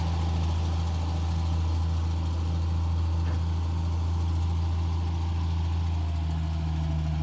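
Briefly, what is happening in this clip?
Kubota tractor's diesel engine running while pulling a rotary tiller through soil.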